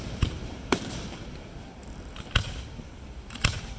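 Aerial firework shells bursting overhead: about five sharp bangs at irregular intervals, two close together near the start and two close together near the end.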